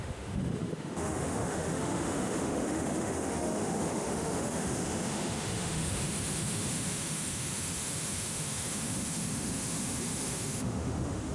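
Alamere Falls, a waterfall pouring onto a beach, rushing as a loud, even hiss. It cuts in abruptly about a second in and stops just as suddenly near the end. Before and after it, gusty wind buffets the microphone.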